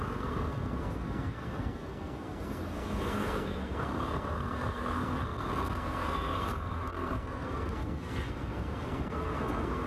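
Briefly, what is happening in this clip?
Motor scooter riding along in traffic: its engine running under a steady low rumble of road and wind noise, with a thin steady whine that comes and goes several times.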